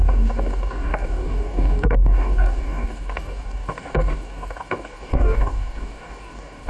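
Bicycle rolling over pavement: a steady low rumble of wind and road on the microphone, broken by repeated knocks and rattles from bumps, with a faint rising tone early in the ride.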